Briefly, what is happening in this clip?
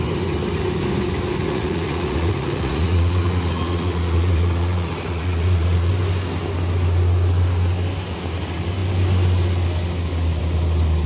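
Kubota rice combine harvester's diesel engine running under load as the machine harvests through a muddy paddy.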